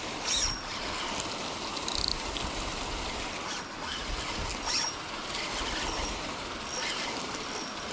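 Wind buffeting the microphone over a steady rushing hiss, with a few faint short high chirps here and there.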